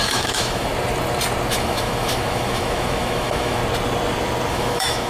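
A wire mesh strainer clicking lightly against a stainless steel pot while bean sprouts are blanched in boiling water and lifted out: a few quick clicks at the start, then single taps about three and four and a half seconds in, over a low steady hiss.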